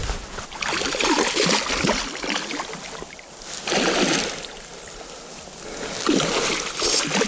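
Water splashing and sloshing as a hooked pike thrashes at the surface close to the bank, in several bouts.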